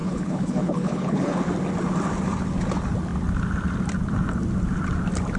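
Wind buffeting the microphone over choppy sea water, with waves lapping and a steady low hum underneath.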